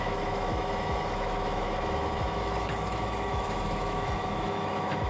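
Bench drill press motor running steadily with a 3 mm metal drill bit boring a hole through a small metal model part. A couple of faint ticks come about halfway through and again later.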